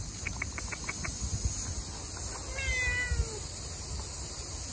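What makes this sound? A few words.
cat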